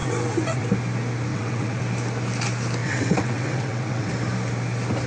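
A steady low hum, with a sharp knock near the start and a few fainter knocks and scrapes on a cardboard drinks box as a cat paws about inside it.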